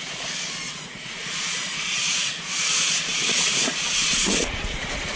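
Close rustling and handling of a fabric backpack being opened, coming in stretches that stop abruptly near the end, with a short low thump just before the stop.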